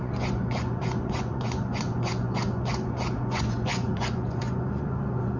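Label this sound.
scraping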